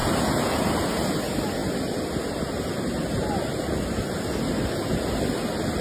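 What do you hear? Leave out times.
Ocean surf breaking with wind noise on the microphone, and a few short dog barks.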